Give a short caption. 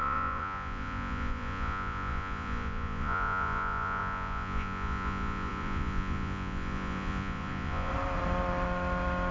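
Straight-piped Suzuki GSX-R750 inline-four engine under way. The revs climb and drop again and again with throttle and gear changes.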